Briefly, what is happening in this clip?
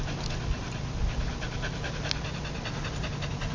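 English Springer Spaniel panting steadily.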